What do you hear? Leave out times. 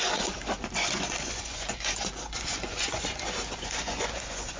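A cardboard product box being opened by hand: the lid flap scraping and the packing rustling and crinkling, with scattered light clicks and taps, as the wrapped radio is slid out.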